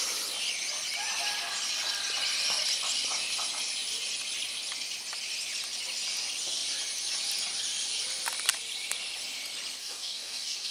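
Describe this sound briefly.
Steady, high-pitched chorus of insects, with a few faint clicks scattered through.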